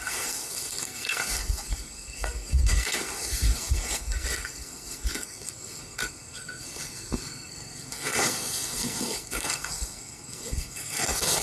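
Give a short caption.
A shovel blade chopping and scraping into dry, weedy soil in irregular strokes.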